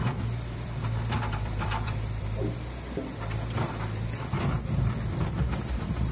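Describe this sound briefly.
Liebherr R 924 crawler excavator's diesel engine running with a steady hum, working harder in two stretches as the boom and bucket move, with a few short clanks. Fast river water rushes over the rocks underneath.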